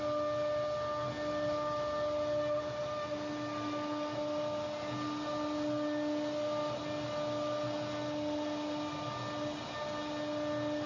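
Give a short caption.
CNC router spindle running at a steady high speed, a constant whine with overtones over the hiss of the bit cutting a relief into a solid wood door panel. The whine dips out briefly now and then as the cutting load changes.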